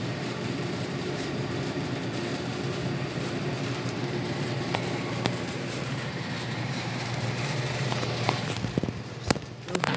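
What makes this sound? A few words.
hum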